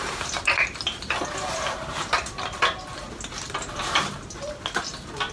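Scattered clicks and light knocks of kitchen handling over a faint steady hiss, with the two loudest clicks close together about half a second in.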